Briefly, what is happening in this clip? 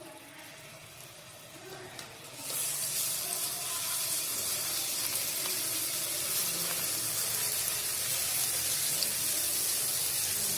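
Ginger-garlic paste frying in hot oil in a wok.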